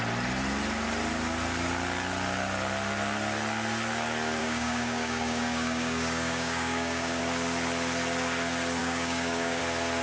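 A 1300 cc Suzuki engine drives a propeller through a 3:1 reduction. It revs up over about four seconds, then runs steadily at full throttle in a static thrust test. It is still turning below its best revs because the propeller pitch is too coarse.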